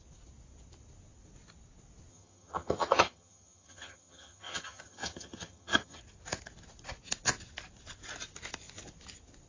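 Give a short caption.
Glossy slime being mixed and squished by hand: irregular sticky clicks and crackles, with three louder pops spread through it.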